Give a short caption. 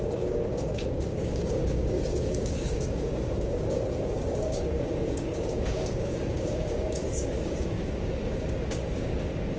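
Interior noise in a high-speed train's passenger cabin while it runs at speed: a steady low rumble, with faint light clicks scattered through it.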